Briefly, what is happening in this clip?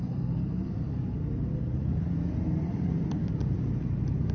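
LiAZ 6213.22 articulated diesel city bus running, heard from inside the cabin.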